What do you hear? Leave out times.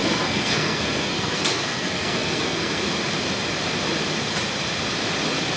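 Freight train of ballast wagons rolling past under a bridge: a steady rumble of wheels on rail, with clicks of wheels over rail joints and a faint high wheel squeal.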